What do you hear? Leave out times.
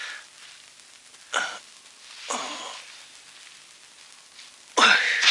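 A man's laboured, wheezing gasps and groans in about six short bursts.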